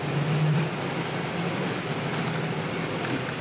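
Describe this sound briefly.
Interior of a London double-decker bus's upper deck while it drives.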